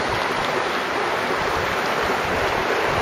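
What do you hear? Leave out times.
Floodwater rushing across a road surface: a steady hiss of flowing water.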